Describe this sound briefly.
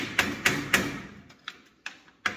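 Sheet-metal balcony cover profiles clanking and knocking as they are handled and slid together at a joint.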